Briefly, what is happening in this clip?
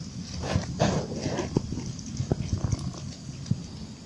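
A cat biting and chewing a mouse.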